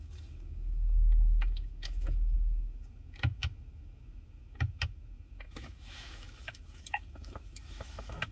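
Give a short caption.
Light scattered clicks and taps, a fingertip tapping the glass of a car touchscreen head unit.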